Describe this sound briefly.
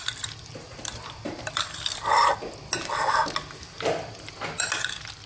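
A metal spoon stirring chopped strawberries and cubes of set jelly in a glass bowl.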